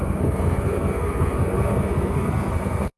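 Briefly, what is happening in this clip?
Fishing boat's engine running, mixed with heavy wind buffeting the microphone, a loud, steady rumble.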